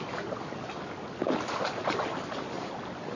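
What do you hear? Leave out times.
Steady rush of a flowing trout stream.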